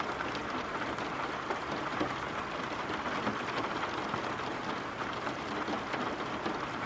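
Steady rain falling, faint, with scattered drop ticks.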